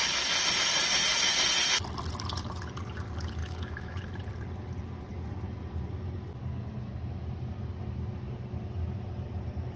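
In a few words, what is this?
hiss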